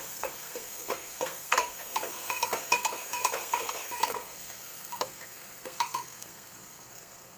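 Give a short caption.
Metal ladle stirring a frying onion-tomato masala in an open pressure cooker, clinking and scraping against the pot over a steady sizzle.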